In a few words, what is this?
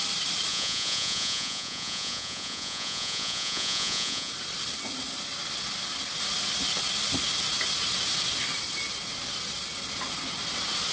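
sawmill machinery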